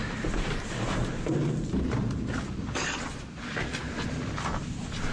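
Irregular footsteps with knocks and scuffs, the loudest a thud a little under one and a half seconds in.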